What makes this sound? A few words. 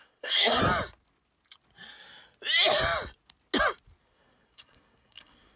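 cough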